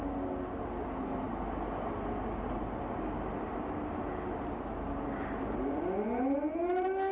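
Civil-defence air-raid siren sounding, an air-attack warning. Over a steady noisy hiss, broken wavering siren tones are heard at first. Then, about five and a half seconds in, a siren winds up in pitch and settles into a steady held tone near the end.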